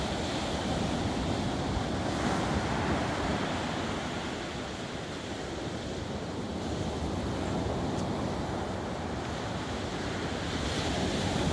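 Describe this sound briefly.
Ocean surf breaking and washing up a sandy beach, with wind on the microphone; the rush swells and eases slowly with the waves.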